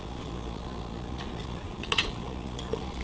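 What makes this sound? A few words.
pry tool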